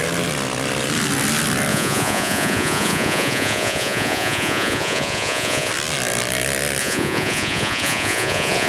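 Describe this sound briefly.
Several 250cc motocross bikes racing together, their engines revving up and falling back over and over as the riders work the throttle and shift through a turn.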